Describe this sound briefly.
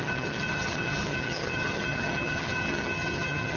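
Double-stack intermodal container well cars of a Union Pacific freight train rolling steadily past, a continuous rumble with wheels clattering over the rails. A steady high ringing tone sits over it throughout.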